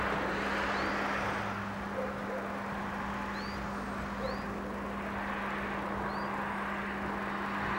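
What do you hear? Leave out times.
Distant steam locomotive working a train, heard as a continuous rushing sound that swells and eases slowly, with a steady low hum underneath. A few short, high, rising chirps come and go.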